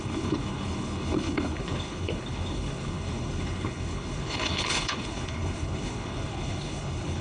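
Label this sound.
handling noise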